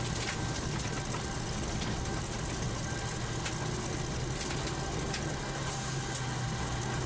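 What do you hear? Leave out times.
Rally-prepared 1989 Toyota Celica GT4's turbocharged four-cylinder engine driven hard on a special stage, its pitch rising and falling with throttle and gear changes. Loud, dense road and gravel noise and rattling run over it throughout.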